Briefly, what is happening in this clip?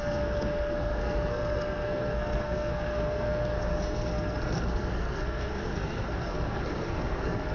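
Running noise inside a 500 series Shinkansen: a steady rumble of wheels, track and air, with a faint motor whine that slowly rises in pitch as the train gathers speed.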